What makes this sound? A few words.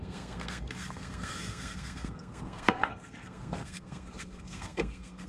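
rag wiping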